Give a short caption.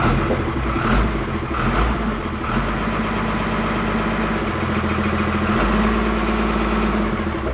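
1959 Bedford army truck's engine running steadily, heard from inside the cab.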